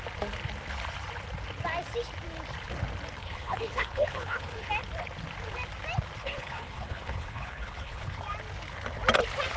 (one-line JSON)
{"title": "Weikerlseestraße, Linz, Austria - Children direct and play with water flows. Its intense", "date": "2020-09-05 15:02:00", "description": "This hillside has been constructed to channel water downwards from a pumped source at the top. The channels can be blocked by small sluice gates that dam the water behind them. Children get really serious about controlling the water flow, lifting the gates to send it in different directions, waiting for enough to build up before releasing to the next level and planning moves into the future. Arguments over what to do and who is to do it, get pretty heated. So adult.", "latitude": "48.26", "longitude": "14.36", "altitude": "249", "timezone": "Europe/Vienna"}